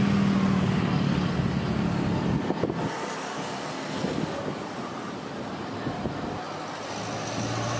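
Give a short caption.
Airbus A350 jet engines at taxi power: a steady rushing noise with a low hum underneath.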